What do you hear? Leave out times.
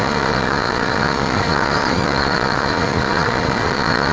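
Bixler RC plane's electric pusher motor heard from the onboard camera: a steady whine with a few fixed tones, over a constant rush of air across the airframe.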